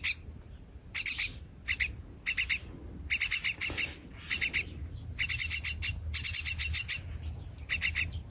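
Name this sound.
myna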